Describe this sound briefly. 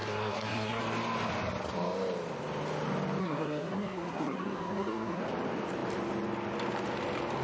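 A line of sports cars driving past one after another, their engine notes rising and falling as each car approaches and passes, with bursts of revving.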